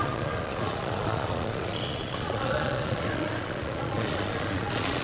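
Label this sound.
badminton racket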